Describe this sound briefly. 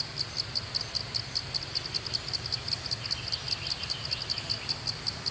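Steady, rapidly pulsing high-pitched insect trill, with a steady low rumble underneath.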